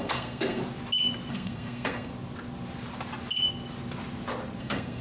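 Handheld barcode scanner giving two short high beeps about two and a half seconds apart, each one a good read of an item's barcode. Between them come light knocks and clicks of items being handled and set into the put wall's shelf bins, over a faint steady hum.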